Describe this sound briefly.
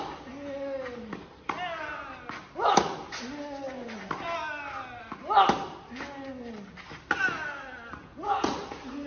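Tennis rally on a clay court.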